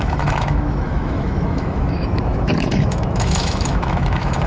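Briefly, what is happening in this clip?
An engine passing at a distance.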